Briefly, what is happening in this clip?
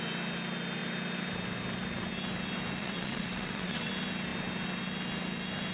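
Electric motors and propellers of a Pixhawk-controlled drone, heard from its onboard camera.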